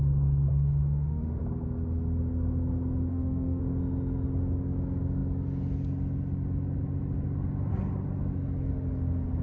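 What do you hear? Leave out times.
A car's engine hum and road rumble heard from inside the cabin while driving, the hum drifting gently up and down in pitch with speed.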